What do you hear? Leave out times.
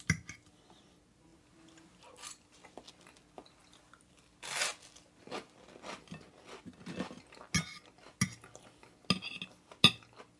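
Metal fork clicking and scraping on a ceramic plate as fried eggs are cut and picked up, along with crunchy chewing.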